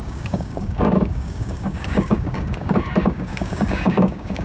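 Wind rumbling on the microphone aboard a wooden sailing cruiser under way, with water slapping and splashing against the hull at irregular moments, about one every half second to a second.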